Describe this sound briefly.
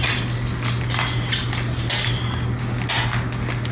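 Plastic Rubik's cube layers being twisted by hand: irregular clicks and snaps as the faces turn, with now and then a louder click.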